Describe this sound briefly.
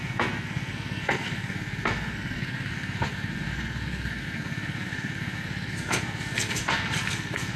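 A small engine runs steadily underneath sharp cracks of roofers nailing down shingles.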